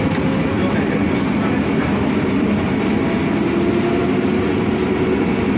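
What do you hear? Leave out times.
Inside an Ursus CS12E battery-electric city bus while it drives: a steady low rumble of running gear and tyres on the road.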